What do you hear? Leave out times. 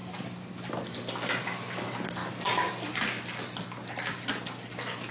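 American Staffordshire Terrier chewing and tearing at a whole raw chicken.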